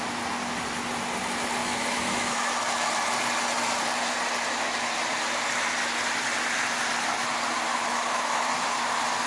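Marx Commodore Vanderbilt tinplate toy train pulling a long string of tin litho cars around three-rail tinplate track: a steady whirring, rattling run of motor and wheels on the rails, growing a little louder twice as the train comes past.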